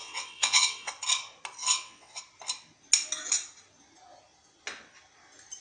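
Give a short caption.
Metal spoon clinking a run of sharp taps against a plate and the pan as cardamom powder is tipped in.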